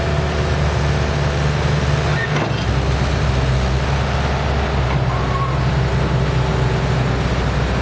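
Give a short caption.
Caterpillar 289C2 compact track loader's diesel engine running after start-up. Its engine note steps up and down several times as the loader arms are raised and the machine drives off on its tracks.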